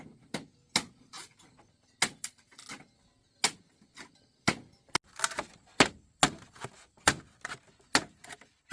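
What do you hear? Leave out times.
Machete hacking at a green bamboo pole resting on a wooden block.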